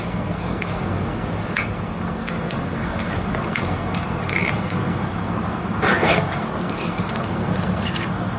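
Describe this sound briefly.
Hard clear plastic toy parts handled and fitted together, clicking and clacking against each other.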